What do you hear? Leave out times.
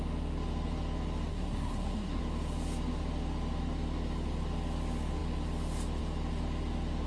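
Steady low machine hum.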